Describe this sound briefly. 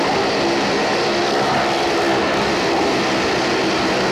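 Engines of small cars and a motorbike riding round the wooden wall of a well-of-death drum, running loud and steady, the pitch wavering up and down as they circle.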